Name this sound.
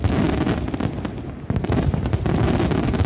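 fireworks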